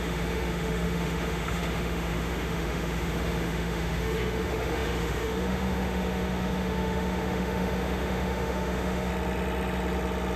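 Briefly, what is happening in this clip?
Mini excavator's diesel engine running steadily as the machine travels and works its arm.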